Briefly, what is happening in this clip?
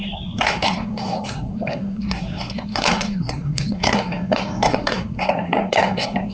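Scissors cutting through a paper envelope: a run of short, irregular snips and paper crackle, picked up close by a clip-on collar mic.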